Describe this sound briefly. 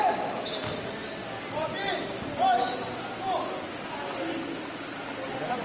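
Basketball game in a large gym: the ball bouncing on the hardwood court, with sneaker-and-floor knocks and players' voices calling out across the hall.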